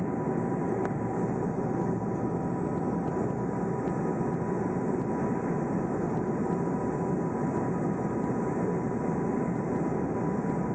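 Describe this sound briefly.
Cabin noise of an ATR 72 twin turboprop on final approach: the engines and propellers drone steadily, with a few steady tones over the rushing noise.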